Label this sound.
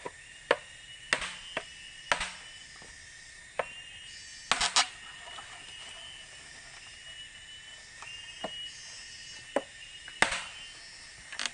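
machete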